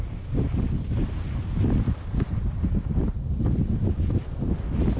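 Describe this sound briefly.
Wind buffeting an action camera's microphone while skiing downhill at speed, a steady deep rumble.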